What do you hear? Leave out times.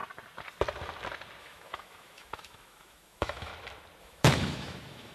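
Aerial firework shells bursting in a display.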